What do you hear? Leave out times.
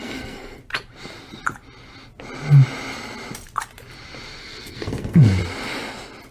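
Close-miked kissing: a man's wet lip smacks and breathing.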